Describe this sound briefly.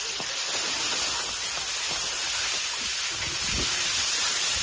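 Skis sliding over packed, groomed snow on a downhill run: a steady hiss and scrape, with wind buffeting the microphone in irregular low thuds.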